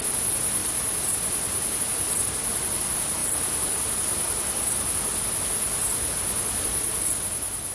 wooden pier, boats, waves - summer lawn
stafsäter recordings.
recorded july, 2008.
sweden